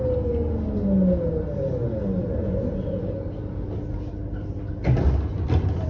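Berlin U-Bahn train's electric traction motors whining with a steadily falling pitch as it slows into a station, over a low running rumble. Two sharp knocks come about four and a half and five and a half seconds in.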